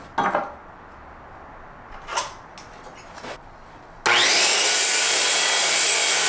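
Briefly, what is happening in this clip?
Tape measure and pencil clicking and 2x4 lumber being handled.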